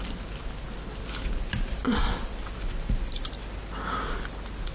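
Close-miked chewing and wet mouth sounds of someone eating bean sprouts and fried spring rolls, with soft scattered clicks. A louder wet mouth sound comes about two seconds in and a smaller one about four seconds in.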